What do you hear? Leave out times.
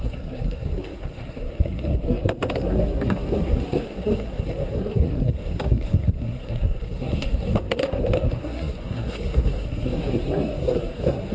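Strong wind buffeting the microphone aboard a sailboat: a loud, rough, continuous rumble, with a few sharp knocks.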